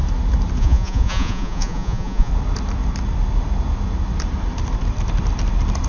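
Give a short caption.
Typing on a computer keyboard: scattered, irregular key clicks over a steady low background hum.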